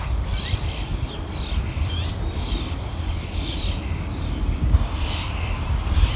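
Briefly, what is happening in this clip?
Small birds chirping continually, many short calls overlapping.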